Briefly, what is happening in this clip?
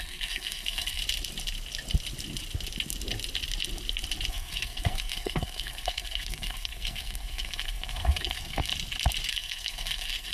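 Underwater ambience picked up by a camera in a housing: a steady dense crackle of tiny clicks over a low rumble.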